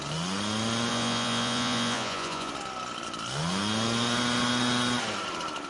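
Zenoah EBZ8500 backpack blower's two-stroke engine revved up from idle twice, each time climbing quickly to high speed, holding for about two seconds and dropping back to idle. It picks up cleanly without stalling, the sign that the carburettor repair has cured the stall on throttle.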